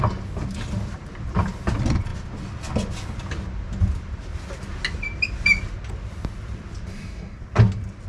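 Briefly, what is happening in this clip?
Irregular clunks, knocks and scrapes of a car's fuel tank and its mounting parts being handled and worked up into place.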